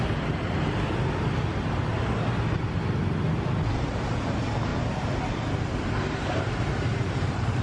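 Street traffic: motorbikes and cars going by in a steady stream of engine and tyre noise, heard from the roadside.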